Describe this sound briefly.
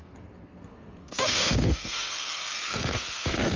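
BESTARC BTC500DP plasma cutter cutting quarter-inch steel plate.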